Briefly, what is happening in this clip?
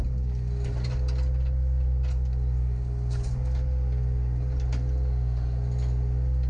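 Excavator diesel engine running steadily under hydraulic load, heard from inside the cab, while the machine tears out buckthorn brush. Scattered cracks and clicks of branches and debris sound throughout.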